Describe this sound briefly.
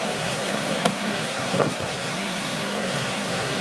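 Chopped red onion swept by hand across a wooden cutting board and into a glass bowl of chopped cabbage.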